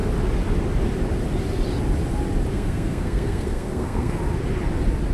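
Steady, low rushing noise with no rhythm or distinct events: an ambient bed like wind or distant surf.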